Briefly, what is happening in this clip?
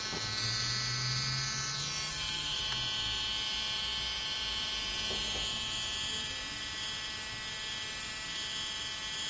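Small electric polishing tool running with a steady high whine while the edges of a cut-down SIM card are polished.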